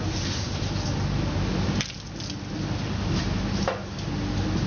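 Steady rain falling on a boat's deck and canopy, over the low, steady hum of the boat's engine. Two brief knocks about two and four seconds in.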